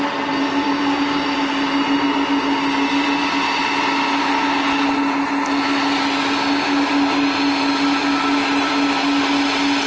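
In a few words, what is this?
jet engine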